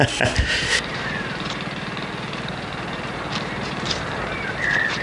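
A short burst of laughter and voice from the reactor, then the quiet outdoor ambience of a film soundtrack: a low steady hum with a few faint bird chirps near the end.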